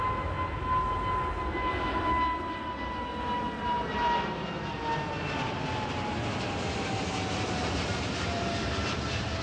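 Twin-engine jet airliner climbing out overhead just after takeoff: a loud, steady jet roar with an engine whine that slowly falls in pitch as the aircraft passes over and moves away.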